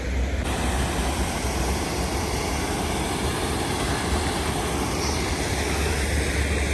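Steady rush of water pouring through the arched openings of a small stone sluice into a stream, with a low rumble beneath it.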